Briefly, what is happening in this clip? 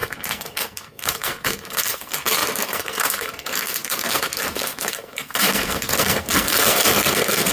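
Metallised plastic foil blind bag crinkling and crackling as hands grip it and pull it open.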